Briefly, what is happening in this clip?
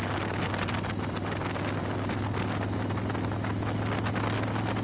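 Big Dog Mastiff chopper's S&S 117-cubic-inch V-twin running at a steady cruise while riding, with wind rushing over the handlebar-mounted microphone.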